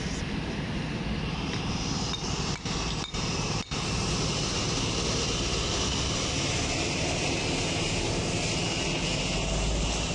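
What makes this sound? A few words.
traffic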